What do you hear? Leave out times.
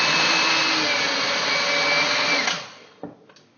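Electric hand mixer running steadily, its twin beaters whipping egg yolks and sugar in a bowl.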